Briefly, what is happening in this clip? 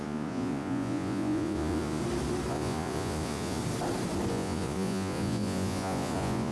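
Keihan 8000 series electric train pulling out of the station, its traction motor whine rising steadily in pitch as it accelerates, over running noise from the cars that grows louder as they pass.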